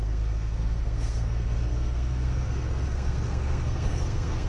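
Truck engine running steadily while the truck is under way, a continuous low drone.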